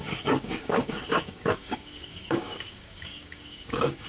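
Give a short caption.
Fabric scissors snipping through black daisy-print mesh on a wooden table.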